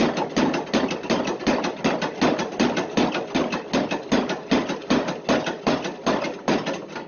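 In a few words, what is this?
forging hammer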